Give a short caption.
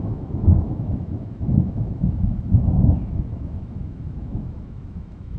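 A deep, rolling rumble of thunder.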